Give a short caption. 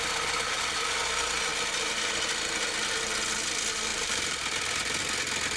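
Reciprocating saw with a Diablo blade cutting through the truck's exhaust pipe, running at a steady speed.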